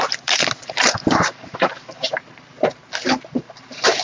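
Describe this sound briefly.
Plastic shrink-wrap and wrapping on a trading card box being slit, torn and peeled off.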